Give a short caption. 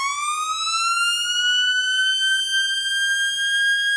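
Warning siren sounding a wail test.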